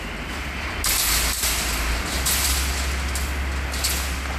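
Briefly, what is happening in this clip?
Long steel reinforcing bars being dragged out of a bundle, scraping against the other bars, over a steady low hum.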